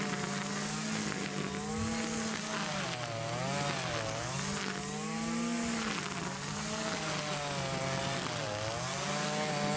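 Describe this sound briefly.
Gas string trimmer's small engine running at high speed.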